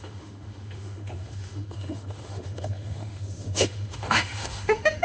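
English bulldog snuffling at and chewing a slice of apple on the floor, with small wet mouth clicks and two sharp crunches a little under four seconds in.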